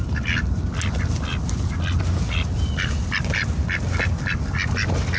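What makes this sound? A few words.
duck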